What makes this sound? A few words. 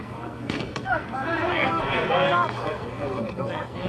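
baseball impact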